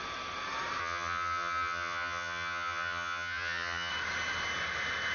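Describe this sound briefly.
Xiaomi G11 cordless stick vacuum's motor running with a steady whine.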